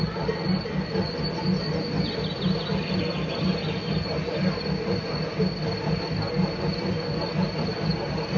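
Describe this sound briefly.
H0-scale model steam locomotive pulling a coach along layout track.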